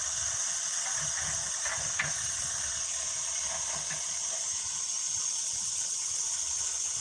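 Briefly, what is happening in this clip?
Loud steady high-pitched hiss, with a distant backhoe loader's engine rising and falling faintly underneath as it works the ground.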